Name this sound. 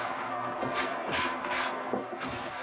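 spatula scraping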